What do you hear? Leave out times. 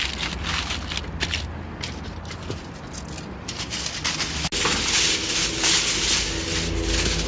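Aluminium foil crinkling and crackling as it is folded and pressed around a brick by hand, in long stretches broken by short pauses.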